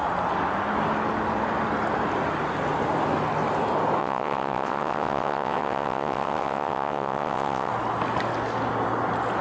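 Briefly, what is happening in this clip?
Small waves lapping steadily against a lakeshore, a continuous wash of water mixed with wind.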